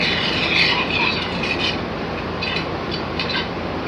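Steady, loud hiss of heavy rain, with brief crackling sounds over it in the first two seconds.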